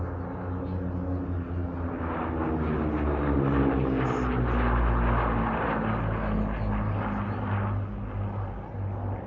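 Twin-engine propeller aircraft making a low pass. Its engine drone builds to a peak about halfway through, then drops in pitch as it goes past and moves away.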